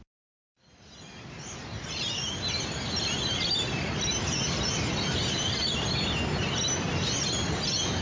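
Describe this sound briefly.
Recorded lorikeets chirping and calling over a steady wash of sea waves.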